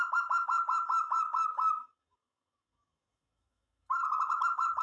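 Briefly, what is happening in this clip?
Zebra dove (perkutut) cooing.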